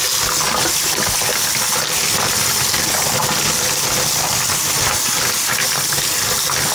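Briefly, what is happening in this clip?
Cold tap water running into a sink while a hand stirs a pile of small plastic Littlest Pet Shop figures, a steady hiss with scattered light clicks of plastic knocking together.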